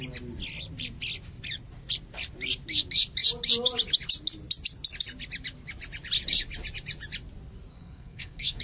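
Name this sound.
sunbird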